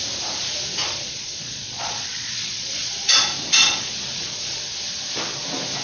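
Steady hiss with two sharp clicks about half a second apart near the middle and a fainter click about a second in.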